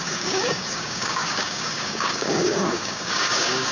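Monkeys of a troop giving a few short, soft whimpering calls, over a steady high hiss of background noise.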